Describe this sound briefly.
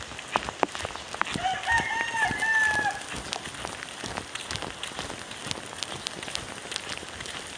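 A rooster crowing several times.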